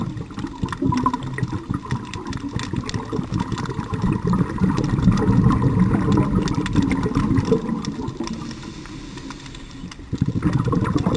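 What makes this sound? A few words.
lobster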